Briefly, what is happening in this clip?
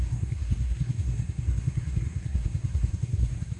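A small engine running steadily, with a fast, even low pulse and no change in speed.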